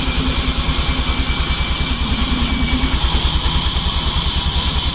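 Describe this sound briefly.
Large band sawmill running steadily, its blade cutting lengthwise through a log with a constant high hiss over the low, even hum of the drive motor.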